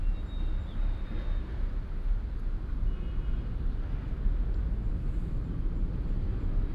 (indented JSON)
{
  "title": "中華路, Dayuan Dist., Taoyuan City - Nobody in the basketball court",
  "date": "2017-08-18 15:55:00",
  "description": "Nobodys basketball court, traffic sound, birds sound, The plane flew through, Binaural recordings, Sony PCM D100+ Soundman OKM II",
  "latitude": "25.07",
  "longitude": "121.20",
  "altitude": "21",
  "timezone": "Asia/Taipei"
}